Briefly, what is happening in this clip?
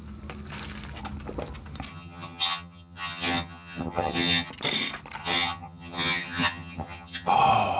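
Milk sipped through a plastic straw from a small plastic bottle.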